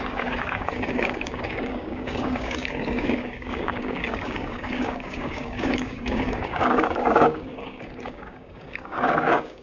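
Mountain bike riding down a dirt forest singletrack: tyres rolling over dirt and roots, with the bike rattling and clicking over the bumps. Two louder rough bursts come about two-thirds of the way through, then the noise falls much quieter near the end.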